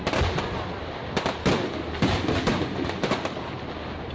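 Aerial fireworks shells bursting overhead: a rapid series of bangs, sometimes two or three close together, over a continuous crackle of burning stars.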